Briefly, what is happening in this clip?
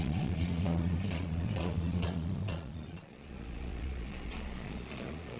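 Metalworking workshop noise: a machine running with a low rumble, with irregular sharp metallic knocks and clinks.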